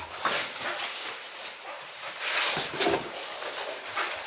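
English cocker spaniel making a run of short, irregular whines and small noises close by.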